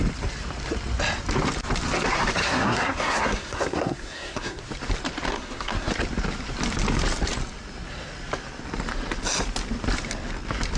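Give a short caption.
Norco Sight full-suspension mountain bike riding down a rooty dirt and rock trail: tyres rolling and crunching over the ground, with frequent rattles and knocks from the bike over roots and rocks and a steady low rumble.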